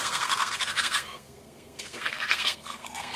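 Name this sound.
toothbrush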